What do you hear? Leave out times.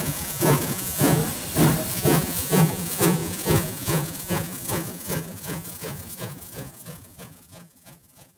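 Steam locomotive pulling away.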